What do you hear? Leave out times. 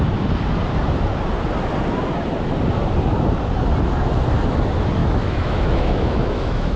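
Ocean surf breaking and washing up on a beach, mixed with wind buffeting the microphone as a low rumble.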